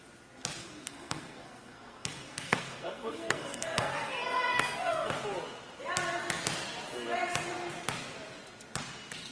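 Volleyball bounced on a hardwood gym floor, a few separate sharp knocks ringing briefly in the hall, with voices calling out in the middle.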